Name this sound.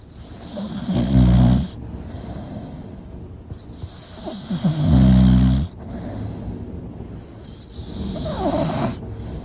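dog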